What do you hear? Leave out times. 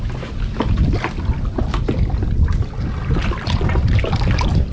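Water sloshing and splashing at the surface right at the microphone, with a steady rumble and many small splashes as a snorkeler moves in the water.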